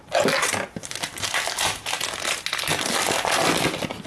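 Foil wrapper of a Prizm trading-card pack crinkling as it is handled in the hands, a dense, crackly rustle that starts about a third of a second in.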